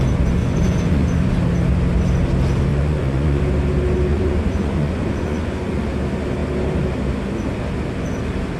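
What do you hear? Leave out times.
Interior of a New Flyer Xcelsior XD60 articulated diesel bus on the move: a steady low engine and road rumble.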